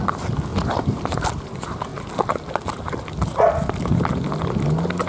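Heavy stone pestle knocking and scraping in a stone mortar, pounding soft cooked toor dal and chana dal into filling, in a run of irregular knocks. A short animal call about three seconds in.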